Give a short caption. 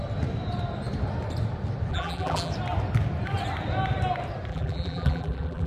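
Basketball game sound on a hardwood court: the ball bouncing and sneakers squeaking.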